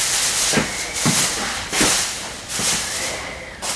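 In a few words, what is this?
aerosol spray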